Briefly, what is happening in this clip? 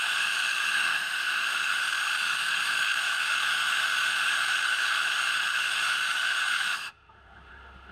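Hydraulic Dragon Saw running steadily underwater while cutting a concrete pipe, a loud even noise with a strong high whine.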